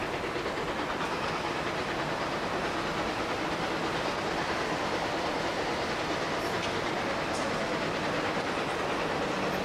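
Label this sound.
steam locomotive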